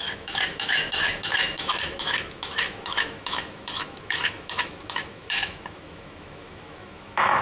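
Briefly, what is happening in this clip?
Steel spoon scraping and tapping semolina batter out of a bowl into a frying pan.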